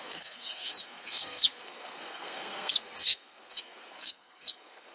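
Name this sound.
monkey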